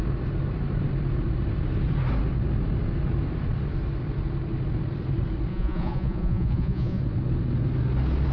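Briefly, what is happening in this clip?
Steady low rumble of a car's engine and tyres heard from inside the cabin while driving on an open road, with scattered short knocks.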